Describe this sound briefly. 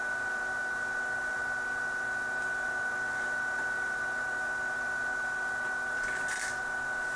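Desktop CNC router running with a steady, unchanging high-pitched whine.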